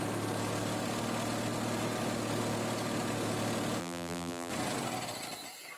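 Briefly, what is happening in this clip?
A 1986 Jeep Cherokee XJ's 2.5-litre four-cylinder engine idling steadily.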